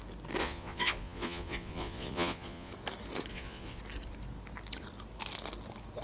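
Close-miked mouth sounds of eating: chewing, with crisp crackles throughout. About five seconds in comes a crunchy bite into a breaded, fried chicken cutlet.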